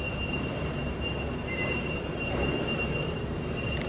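A steady high-pitched whine over a low hum, and near the end rapid clicking as a 72-tooth Quinn ratchet is spun.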